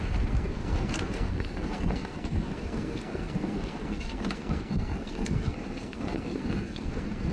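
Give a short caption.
A mountain bike being ridden on a dirt singletrack trail: wind buffeting the microphone over the rumble of the tyres, with occasional sharp knocks and rattles over bumps.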